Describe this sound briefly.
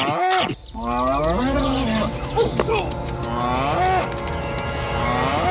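Cows mooing.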